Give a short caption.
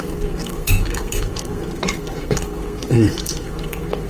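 Close-miked chewing of seafood in thick Alfredo sauce, with small clicks of a fork against a glass baking dish.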